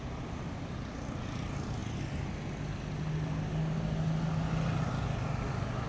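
Road traffic going past: a motor scooter's engine hum swells as it passes close by about halfway through, and a pickup truck drives by near the end.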